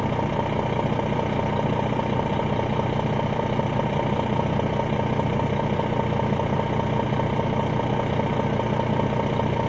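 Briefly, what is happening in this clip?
Detroit Diesel Series 60 engine of an MCI D4000 coach running steadily, heard from inside the bus, with a constant whine above the engine note.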